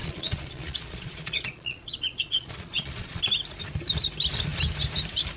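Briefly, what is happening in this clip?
Newly hatched chicken chicks peeping: many short, high peeps in quick overlapping flurries with brief lulls, over a low steady rumble.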